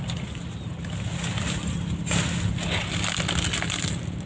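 Shrub leaves and thin branches rustling and crackling as they are pulled and picked by hand, with a couple of sharp snaps about three and three and a half seconds in.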